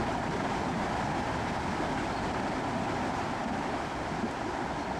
burg/wupper: ufer der wupper - the city, the country & me: alongside the wupper river
the city, the country & me: october 15, 2011
Solingen, Germany, 15 October 2011